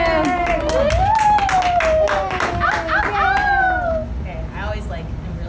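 A small audience clapping, with voices cheering over the claps in long calls; the clapping and cheering die down about three and a half seconds in.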